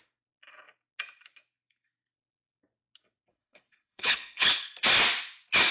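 DeWalt cordless impact driver run in four short trigger pulls, driving a bolt into a wooden stool frame, after a few light clicks of the hardware being handled.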